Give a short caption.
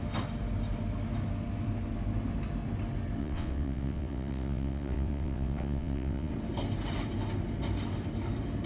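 Miele washing machine running a wash cycle: a steady motor hum with irregular clicks and knocks as the drum turns.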